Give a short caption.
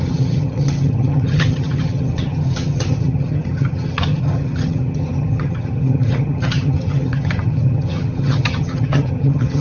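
Sheets of paper being folded and creased by hand: scattered crisp rustles and light taps.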